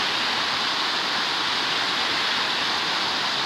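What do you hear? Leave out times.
Small waterfall splashing down a rock face into a shallow pool: a steady, even rush of falling water.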